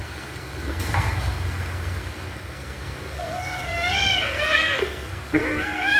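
Kitten meowing twice: first a long, wavering meow that drops away at the end, then a shorter meow that rises in pitch.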